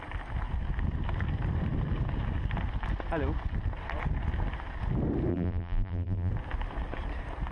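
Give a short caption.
Wind rumbling on the microphone of a bicycle-mounted camera while riding a gravel trail, with rolling tyre noise and many small knocks and rattles from the bumps.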